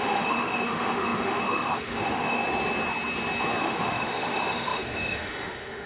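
Leaf blower running steadily with its nozzle in a dog's mouth, a loud rush of air with a thin steady whine over it. Near the end the whine drops in pitch and the sound fades as the blower winds down.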